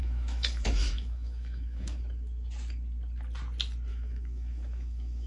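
Close-miked chewing and mouth sounds of a person eating, with a few scattered short clicks and smacks over a steady low hum.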